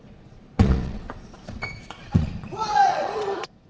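Table tennis ball knocks in a short rally, then arena crowd cheering with a loud shout once the point is won; the sound cuts off abruptly near the end.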